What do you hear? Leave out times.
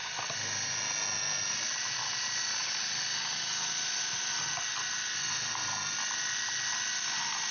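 KitchenAid food processor motor running steadily on high, shredding broccoli pressed down the feed tube. It gives a steady whine that steps up slightly in pitch a couple of times, with a few short knocks.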